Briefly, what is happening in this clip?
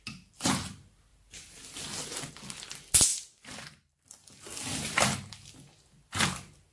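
Hands squeezing, stretching and folding a big mass of slime mixed with foam beads: irregular sticky squelches and crackles, broken by sharp clicks and pops as the slime pulls apart.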